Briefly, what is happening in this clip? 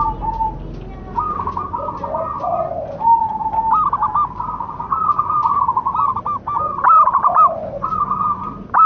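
Zebra dove (perkutut) cooing: rolling, trilled coo phrases repeated one after another with barely a pause, a few notes louder than the rest.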